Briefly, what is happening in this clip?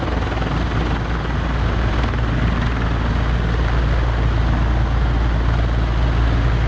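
Mi-24 military helicopter flying low, its rotor and turbines making a steady deep rumble.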